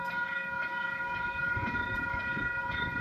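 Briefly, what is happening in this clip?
Level crossing warning bells ringing steadily over the low rumble of a freight train's wagons rolling through the crossing. Louder clanks come a few times as wagons pass over the rail joints.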